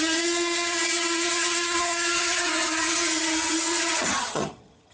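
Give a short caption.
Walkera Rodeo FPV racing quadcopter's electric motors and propellers whining, the pitch wavering with the throttle.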